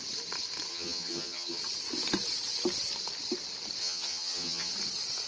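Sliced eggplant and zucchini tipped from a stainless steel colander into a hot pot. The pieces land with scattered soft thuds and clicks over a steady high hiss.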